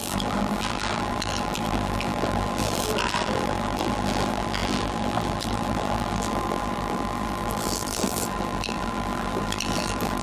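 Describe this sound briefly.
Mukbang eating sounds: metal chopsticks and spoon clinking and scraping against a hot pan of stir-fried webfoot octopus and noodles and against a bowl.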